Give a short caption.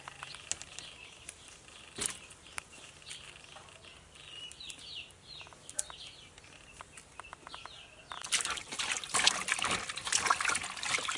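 Small birds chirping in a quick, repeated run of short calls, with scattered clicks and knocks.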